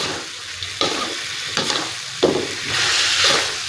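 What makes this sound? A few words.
stir-fry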